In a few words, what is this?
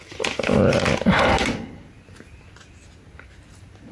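foil pouch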